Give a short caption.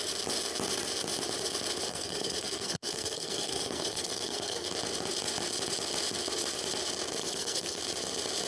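Gasless flux-cored wire welder (WR0-250) running a continuous, steady arc as it lays a bead on a 6 mm stainless steel plate.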